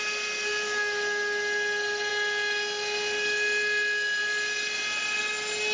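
Mafell router with a round core bit running at a steady high-pitched whine while it makes a straight fluting cut along a turned wooden blank.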